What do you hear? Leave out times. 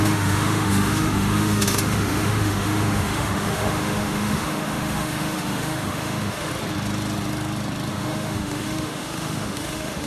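Walk-behind lawn mower running steadily as it cuts grass, growing gradually fainter as it is pushed away.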